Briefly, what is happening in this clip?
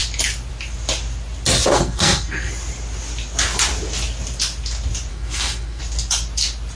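Scissors cutting into small packaging.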